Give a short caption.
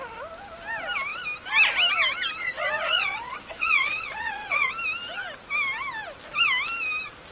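Newborn Bichon Frisé puppies squeaking and whimpering.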